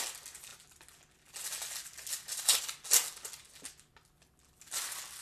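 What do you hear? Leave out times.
Hands opening packs of Panini Optic basketball cards and flipping through them: crinkling of pack wrappers and cards sliding and flicking against one another in irregular bursts.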